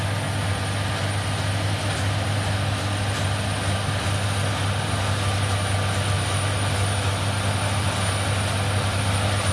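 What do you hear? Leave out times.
John Deere S780 combine harvester running steadily while harvesting rice, a heavy low engine drone with machinery noise above it. It grows gradually louder as the combine comes closer.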